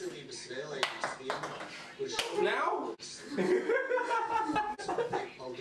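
Champagne bottle being opened: a sharp pop about two and a half seconds in as the cork comes out, with laughter after it.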